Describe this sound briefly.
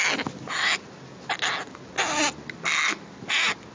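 Young crow calling with its bill wide open.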